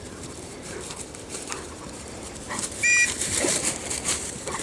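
A short, loud, high-pitched call about three seconds in. It is followed by about a second and a half of rustling crackles as a German wirehaired pointer runs close past through thick grass and weeds.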